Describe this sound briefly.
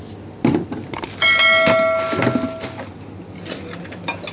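Metal hand tools and plastic tool-box trays being handled and packed away: an irregular clatter of clicks, knocks and jangles.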